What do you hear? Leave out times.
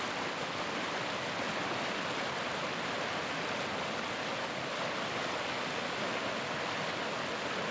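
Swift stream running high after rain, white water rushing and splashing over granite boulders in a steady, loud roar of water.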